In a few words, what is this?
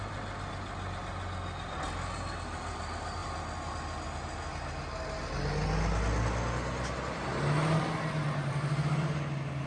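tractor engine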